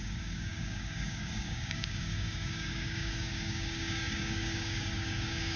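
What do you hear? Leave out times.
Claas Jaguar 870 self-propelled forage harvester and New Holland tractor running together in the field: a loud, steady, heavy machine drone.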